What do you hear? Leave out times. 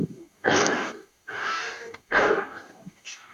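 A person breathing hard and fast while doing burpees, about seven short, noisy breaths spaced irregularly: out of breath from the exercise.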